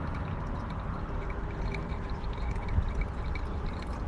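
Steady road and engine noise of a moving vehicle heard from inside the cabin, a low rumble with hiss above it.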